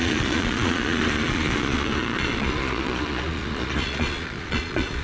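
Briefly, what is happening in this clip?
An EP2K electric locomotive passing with a passenger train.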